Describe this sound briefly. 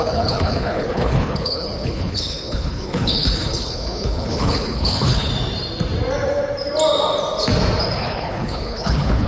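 A basketball bouncing repeatedly on a hardwood court during a pickup game, with players' voices echoing through a large gym.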